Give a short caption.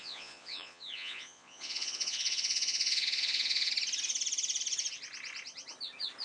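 Green Timbrado canary singing: long runs of fast trills and rapidly repeated notes, in three main bouts, with shorter separate chirps in the pauses between them.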